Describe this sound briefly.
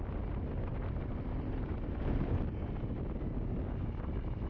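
Motorcycle engine running under way with wind rushing over the microphone.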